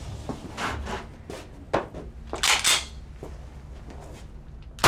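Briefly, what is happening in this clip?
Handgun shots firing 9mm full metal jacket rounds in two quick strings of four. A stretch of scraping and bumping follows as a large wall panel is handled and moved.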